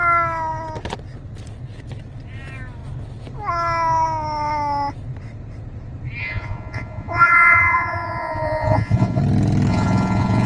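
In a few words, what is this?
cat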